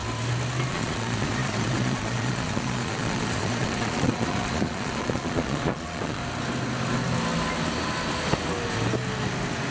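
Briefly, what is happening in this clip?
Large mining haul trucks' diesel engines running steadily.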